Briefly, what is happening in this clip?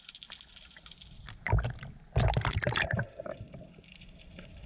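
Underwater sound picked up by a camera in the sea: a steady high crackle of many small clicks.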